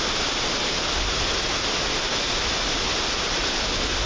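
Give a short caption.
Steady rushing wind in the woods, with a low uneven rumble of wind on the microphone.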